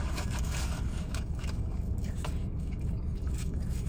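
Fingers scraping and rustling inside a paperboard fry carton, with scattered sharp clicks, over a steady low hum.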